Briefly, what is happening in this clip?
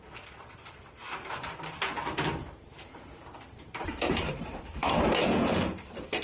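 A thin sheet of 20 oz copper being handled and rolled up on a wooden floor.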